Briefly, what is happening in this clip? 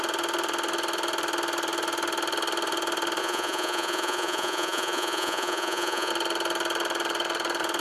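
8mm film projector running steadily: a constant mechanical hum made of several steady tones over a whirring hiss, unchanging throughout.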